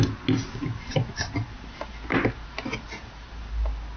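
Scattered light clicks and taps of plastic parts being handled as a fog light and its bracket are worked into a front bumper cover, with one sharper click about halfway through.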